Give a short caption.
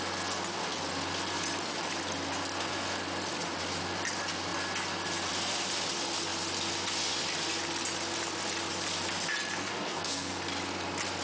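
Hydraulic concrete crusher jaws on a demolition excavator crunching through a reinforced-concrete floor slab, with irregular cracking of breaking concrete over the machine's steady engine hum.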